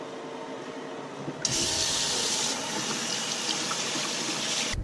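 A sink tap is turned on about one and a half seconds in, and its water stream runs steadily onto a pleated K&N air filter, rinsing the cleaner out of it. The running water cuts off suddenly near the end, giving way to a low rumble.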